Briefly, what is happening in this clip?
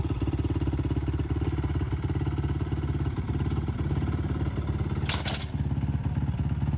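Quad bike engine running with a steady throb.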